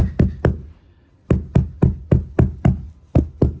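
An open hand beating a carpeted floor, about four sharp slaps a second, in two runs separated by a pause of about a second.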